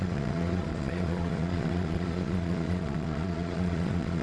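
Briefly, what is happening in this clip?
Boeing 787-8's GE GEnx-1B turbofan engines at takeoff thrust during liftoff and initial climb, heard from inside the cabin: a loud, steady noise with a constant low hum and a fainter steady higher tone.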